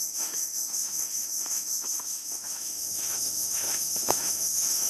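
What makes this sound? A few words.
insects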